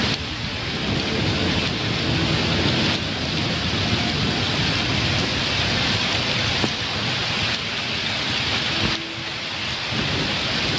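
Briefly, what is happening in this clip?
Steady heavy rain with thunder rumbling low underneath during a thunderstorm.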